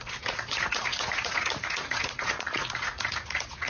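Audience applauding, starting a moment in and dying away near the end.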